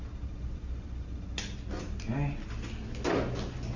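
Wiring harness connectors being unplugged from a 4T45E transmission's valve-body solenoids and the harness handled: a sharp click about one and a half seconds in and a louder clack a little past three seconds, over a steady low hum.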